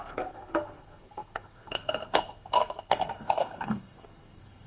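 Metal lids being put on and screwed down onto glass jars of freshly filled jam: a scattered run of short clicks and clinks of metal against glass, thickest in the middle.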